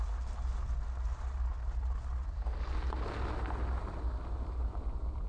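A car driving past on a gravel track, its tyres crunching over loose stones, loudest about three seconds in with a couple of sharp stone clicks, over a steady low rumble.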